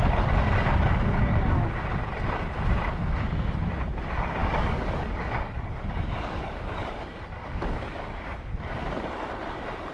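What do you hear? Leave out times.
Wind buffeting a skier's camera microphone while skiing downhill, with the skis hissing and scraping over packed snow in repeated surges as turns are carved.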